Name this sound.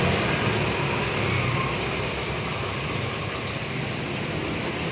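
traffic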